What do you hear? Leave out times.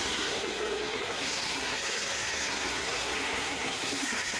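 Battery-powered toy passenger train running on plastic track: a steady whirring rattle of its motor and wheels.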